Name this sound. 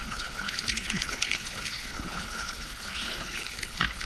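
kayak paddle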